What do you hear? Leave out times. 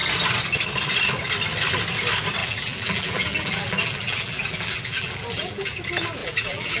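Horses and a horse-drawn carriage on a grass arena, with voices in the background.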